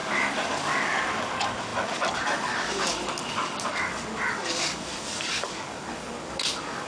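A Labrador and a Lhasa Apso panting while they play-fight, with scattered scuffling clicks and one sharp click about six and a half seconds in.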